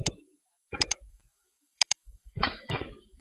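Computer mouse clicks: a single sharp click, then two quick double clicks about a second apart. In the last second and a half come several softer, duller taps.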